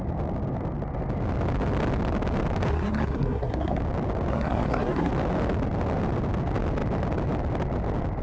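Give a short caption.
Heavy wind buffeting on the microphone of a flexwing microlight trike in cruise flight, loud enough to hit the top of the scale, over the steady drone of its Rotax 912S engine and pusher propeller.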